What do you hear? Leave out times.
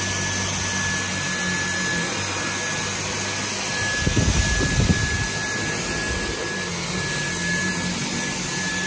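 Dyson cordless stick vacuum running steadily with an even high whine as its floor head is pushed back and forth over a doormat. A few short low thumps break in.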